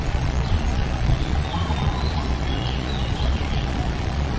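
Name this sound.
animal calls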